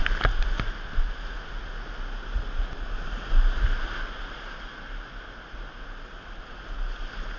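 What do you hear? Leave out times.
Whitewater rapids rushing and churning around a kayak, with low rumbling buffets.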